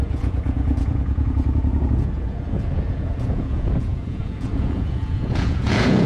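Motorcycle engine running at low speed, a steady low throb of firing pulses, with a louder rush of noise lasting about a second near the end.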